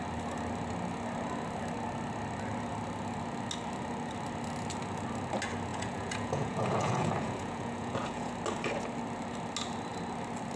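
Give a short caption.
Scattered light clicks and taps of a screwdriver and small metal parts as a laptop CPU fan and heatsink assembly is handled and taken apart.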